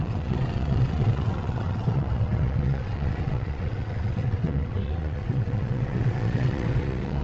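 A vehicle engine running steadily under a dense, even rush of noise.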